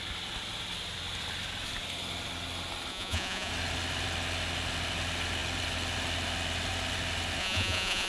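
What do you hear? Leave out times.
Piper Cub bush plane's engine and propeller droning steadily in flight, heard from inside the cabin.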